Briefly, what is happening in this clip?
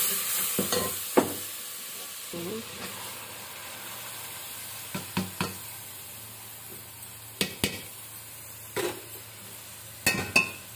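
Spices and fried onions sizzling in hot oil in an aluminium pot, with a steel spoon clinking and scraping against the pot as the masala is stirred.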